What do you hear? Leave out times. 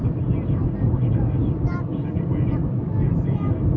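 Steady rumble of a car's engine and tyres on the road, heard from inside the cabin while driving at road speed.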